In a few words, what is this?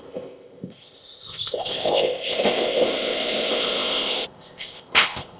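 water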